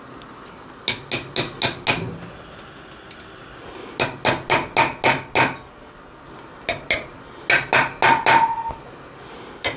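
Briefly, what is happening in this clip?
Hammer blows on a steel drift being driven into the hot end of a forged key blank held in a vise, opening out the key's socket. The strikes are sharp and ringing, in quick runs of three to six with short pauses between.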